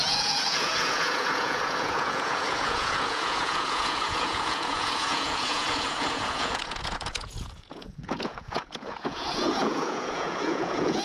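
Battery-powered electric ice auger boring through soft lake ice: a steady churning of the motor and cutting blades for about seven seconds, then the sound turns uneven, with short gaps and surges, near the end.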